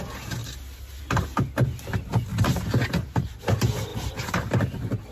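Sharp plastic clicks and knocks as a lint filter is pushed and snapped onto its mount on the wall of an LG twin-tub washing machine's plastic wash tub. About a dozen uneven strikes, starting about a second in and stopping shortly before the end.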